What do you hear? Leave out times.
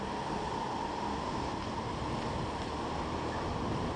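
Onboard sound of a racing go-kart lapping a track.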